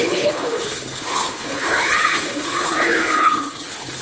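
Children's voices chattering and calling out, with two high calls that rise and fall about two and three seconds in.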